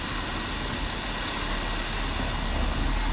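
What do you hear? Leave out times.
Camera drone in flight, its propellers and motors heard through the onboard microphone: a steady hiss over a fluctuating low rumble, with a faint steady whine.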